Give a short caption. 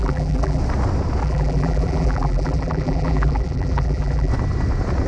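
Helicopter in flight heard from inside the cabin with its doors off: a loud, steady drone of engine and rotor mixed with rushing air. A thin high whine comes and goes above it.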